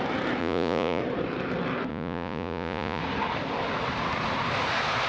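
Panavia Tornado's twin RB199 turbofans roaring at takeoff power with afterburner. About one and a half seconds in, the roar abruptly turns duller.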